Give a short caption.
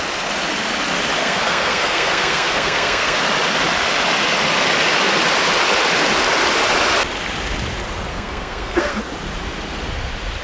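Mountain stream rushing over rocks, a steady hiss of water that grows gradually louder.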